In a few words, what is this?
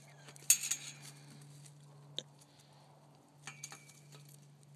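chain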